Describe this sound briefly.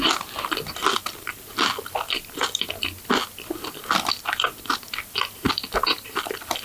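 Close-miked eating of crunchy sweets.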